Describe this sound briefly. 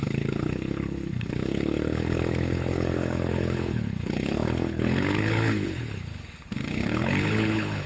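Yamaha Grizzly ATV engine revving up and easing off again and again.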